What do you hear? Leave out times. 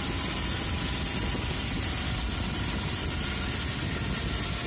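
CNC lathe turning a large metal ring, the tool cutting under flood coolant: a steady machine hum with a high hiss and a few faint steady tones.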